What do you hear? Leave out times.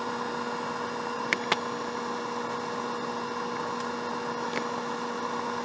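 Steady hum with a faint hiss, broken now and then by a few faint clicks.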